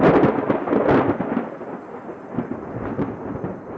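Thunder: a sudden crack that rolls on as a rumble, loudest in the first second or so and fading over the next few seconds.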